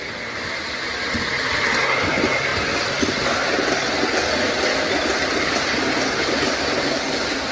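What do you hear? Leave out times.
O-scale model trains running on three-rail tubular track.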